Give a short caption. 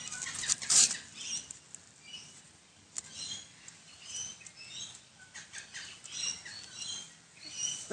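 Puppies almost three weeks old squeaking and whimpering, many short high-pitched squeaks one after another.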